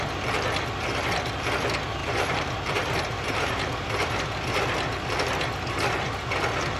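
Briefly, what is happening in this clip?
Semi-trailer landing gear being hand-cranked up, its gearbox clicking and ratcheting steadily with each turn of the crank.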